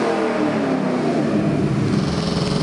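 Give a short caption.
LS3 376 cubic-inch V8 with Borla stack fuel injection on an engine dyno. It idles.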